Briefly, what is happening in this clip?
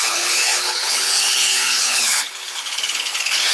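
Electric angle grinder with a wire brush stripping paint off steel body panel to expose the spot welds.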